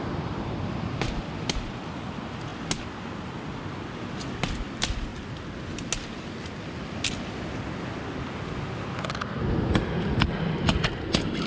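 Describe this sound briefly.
Steady wind and surf noise.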